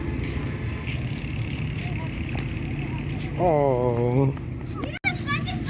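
A steady low rumble throughout, with a man's drawn-out vocal call about four seconds in and a child's high-pitched squeals near the end.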